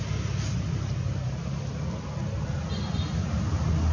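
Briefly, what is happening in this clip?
Steady low rumble and hiss of motor traffic.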